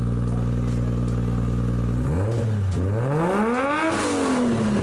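Nissan Silvia S15's engine idling steadily through its aftermarket racing exhaust, then revved twice: a short blip about two seconds in, and a bigger rev that peaks near four seconds and falls back toward idle.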